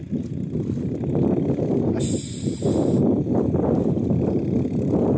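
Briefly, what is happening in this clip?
Wind buffeting the microphone: a steady, fluctuating low rumble.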